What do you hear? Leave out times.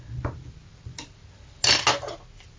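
A few sharp clicks and light metallic clinks of a small screwdriver and screws being handled and set down on a desk.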